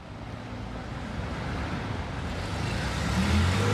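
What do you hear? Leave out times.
Early Porsche 911 Targa's air-cooled flat-six engine running as the car moves off slowly.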